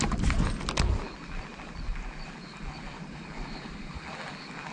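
A cast with a baitcasting rod and reel: a short rustle and whir, then one sharp click about a second in, the loudest sound. After it, only a faint steady hiss of the outdoors.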